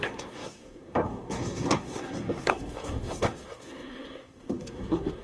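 Irregular metallic clinks and knocks as the car's metal engine sump guard and its mounting shackle are shoved and worked loose by hand.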